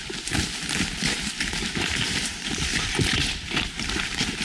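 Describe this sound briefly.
Footsteps crunching through dry autumn leaf litter and twigs on a woodland floor, several people walking at an uneven pace, with a few sharper snaps of twigs breaking underfoot.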